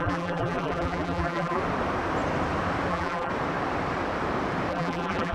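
Steady rushing wind noise, even throughout, with a couple of faint high chirps.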